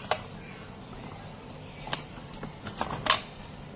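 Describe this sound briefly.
Slate pencil cubes being bitten and crunched between the teeth: a series of about eight sharp, crisp cracks at irregular intervals.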